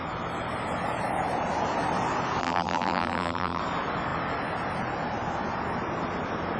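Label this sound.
vehicle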